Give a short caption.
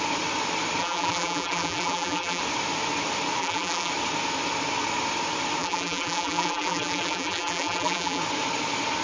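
Large band sawmill running steadily, its band blade set in a huge log: an unbroken mechanical noise with a constant high whine.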